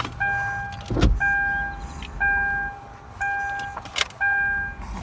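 A car's warning chime dinging steadily, one note about once a second. A dull thump comes just over a second in, with a few light clicks from handling.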